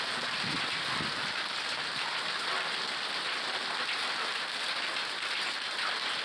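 Heavy rain mixed with marble-sized hail pelting a concrete patio and lawn: a loud, dense, steady patter of many small impacts. A couple of low thumps sound about half a second in.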